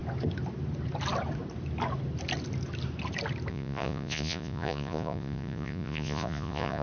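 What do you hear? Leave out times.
Small waves lapping and splashing against the hull and outrigger of a small outrigger canoe drifting at sea, in many short irregular slaps and trickles. A steady low hum runs underneath.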